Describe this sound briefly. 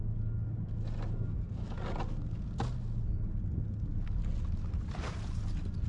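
A vehicle engine running with a steady low hum.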